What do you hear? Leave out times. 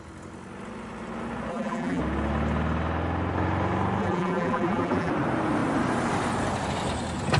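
A Hindustan Ambassador car drives up and comes to a stop.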